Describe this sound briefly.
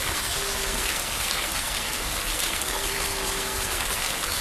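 A small stream running steadily, with faint, scattered bird calls over it.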